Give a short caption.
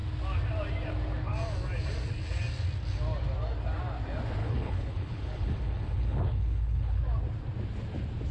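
A large sportfishing boat running at sea: a steady low engine rumble mixed with wind buffeting the microphone, with people talking indistinctly over it.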